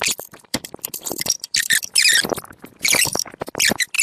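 A wrench on a brake line fitting, making short, irregular metal scrapes and clicks as the line is loosened to drain the brake fluid.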